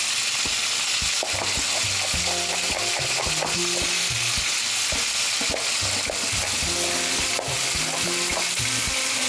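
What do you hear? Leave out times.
Bacon and cherry tomatoes frying in olive oil in a pan, a steady sizzle, with irregular knife strikes on a wooden cutting board as chili is chopped.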